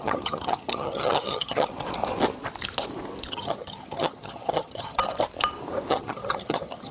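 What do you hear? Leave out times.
Close-miked chewing of a mouthful of rice and kimchi: wet smacking and crunching bites in an irregular stream, with a spoon scraping the rice bowl at times.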